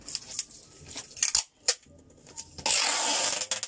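Packing tape pulled off the roll in one long rasp of about a second, near the end, as a cardboard box is taped shut. Before it, a few knocks and rustles of hands on the cardboard.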